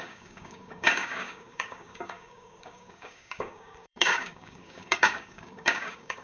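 Metal spatula scraping and knocking against a heavy uruli pan while stirring thick, nearly dry chicken masala. The strikes are irregular, about one or two a second, and the loudest come near the start and about four seconds in.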